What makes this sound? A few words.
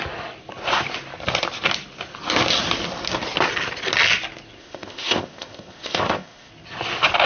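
paper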